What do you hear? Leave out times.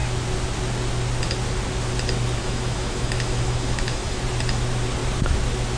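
Computer mouse clicking several times as folders are expanded, over a steady low hum.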